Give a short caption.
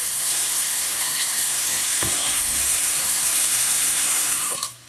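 Tap running into a white bathroom sink, the stream splashing on the basin around the drain.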